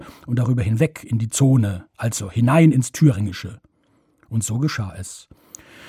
Produktion: Deutschlandradio Kultur/Norddeutscher Rundfunk 2009